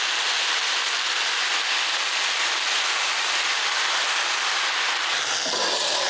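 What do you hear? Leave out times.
Barbecue sauce sizzling on a hot flat steel griddle of frying meatballs.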